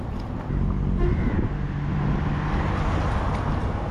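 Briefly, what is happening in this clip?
Road traffic.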